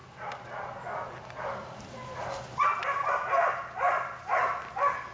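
Five-week-old Weimaraner puppies barking in a run of short, high yips, about two a second, tailing off near the end.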